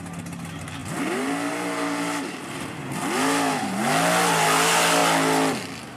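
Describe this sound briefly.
A 1200 hp mega mud truck's engine.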